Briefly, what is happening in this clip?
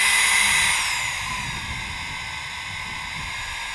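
High-pitched electric whine of an RC fan car's 3D-printed downforce fan and drive motor, the fan at half throttle. It swells and fades several times, its pitch gliding up and down as the car is throttled.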